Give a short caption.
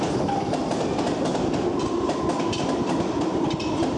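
London Underground D78 stock train running into a subsurface platform: rumbling with rapid clicking of wheels over rail joints and a motor whine that slowly falls in pitch as the train slows.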